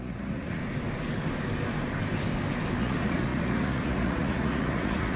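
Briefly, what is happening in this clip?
Steady rushing of aquarium water and filtration.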